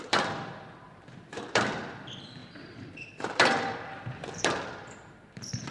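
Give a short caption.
A squash rally.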